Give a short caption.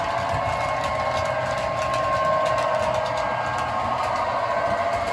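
Model trains running on the layout: a steady electric motor whine with several tones that drift slightly in pitch, along with the rolling of wheels on the track.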